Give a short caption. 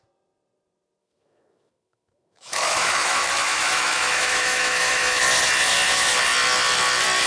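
Makita XDT14 brushless cordless impact driver running steadily under load, driving a large screw.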